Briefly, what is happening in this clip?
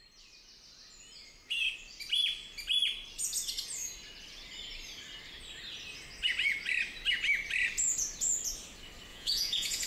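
Several songbirds singing together, a dense mix of chirps, rapid trills and short downward-sliding notes.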